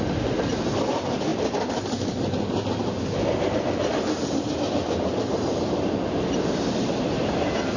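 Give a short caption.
Double-stack intermodal freight train's container-laden well cars rolling steadily past, with the repeated clickety-clack of wheels over rail joints.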